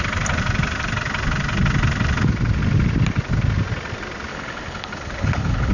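Land Rover Discovery's 200Tdi turbodiesel engine running at low revs as the vehicle crawls along an off-road track. A few sharp clicks come near the end.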